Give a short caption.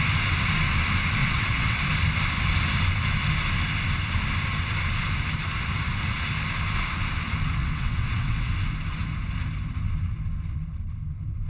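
Steady engine, tyre and wind noise of a car driving along a sealed country road, heard from a camera inside the car.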